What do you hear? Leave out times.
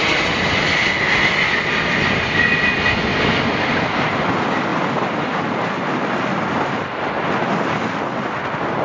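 Boeing 747 freighter's four jet engines on final approach, passing low overhead: a dense rumble that grows louder.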